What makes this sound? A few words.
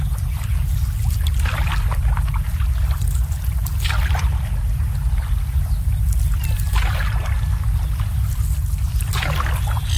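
water lapping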